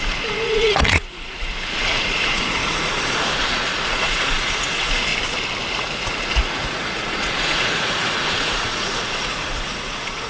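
Shallow surf foaming and rushing around a small board with the microphone close to the water. A loud sharp splash or knock lands about half a second in, then the water rushes steadily.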